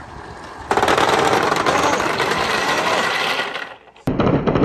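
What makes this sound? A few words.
marble run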